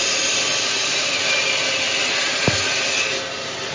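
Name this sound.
bandsaw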